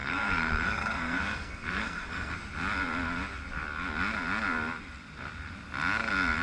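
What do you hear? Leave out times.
Yamaha YZ250F four-stroke single-cylinder motocross engine at racing throttle. It revs up and down, climbing in pitch through the gears, and is chopped off and opened again several times.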